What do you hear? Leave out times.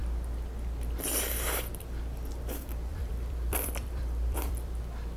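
A person slurping strands of spaghetti aglio olio off a fork and chewing, in several short wet bursts.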